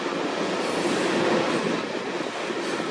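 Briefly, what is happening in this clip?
Freight train cars rolling on the rails.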